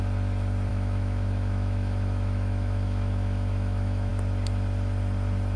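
Steady low electrical hum with no speech, and a single faint click about three-quarters of the way through.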